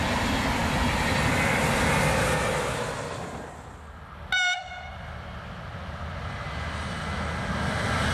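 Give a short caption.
Trains passing on the line: one train's rumble swells and fades.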